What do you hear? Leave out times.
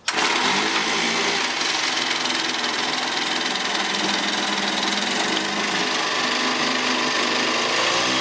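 Sears Game Fisher 1.2 hp two-stroke outboard motor running in a test barrel, with its freshly rebuilt carburetor.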